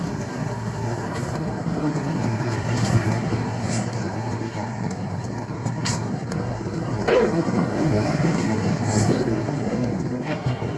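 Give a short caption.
Intercity coach driving at speed, heard from inside the cabin: a steady engine hum and road rumble with a few short knocks and rattles.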